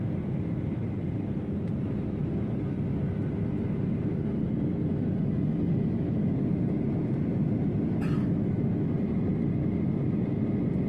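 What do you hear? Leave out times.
Steady cabin roar of a Boeing 737-800 in flight, heard inside the cabin beside its CFM56-7B turbofan engine: a deep, even rush of engine and airflow noise with a thin steady whine above it. A few faint ticks sound now and then.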